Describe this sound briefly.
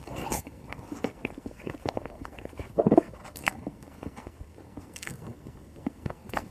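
Close-miked chewing and mouth sounds of someone eating soft tiramisu crepe cake, with irregular sharp clicks and smacks throughout.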